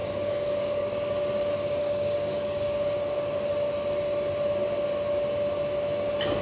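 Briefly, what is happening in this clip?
Hotpoint front-loading washing machine running with a steady hum at the changeover from its wash to the first rinse.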